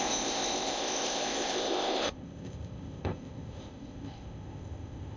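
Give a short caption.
DEWALT 10-inch table saw running and cutting through a plywood panel.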